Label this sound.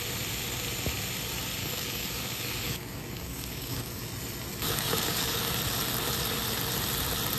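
frying meat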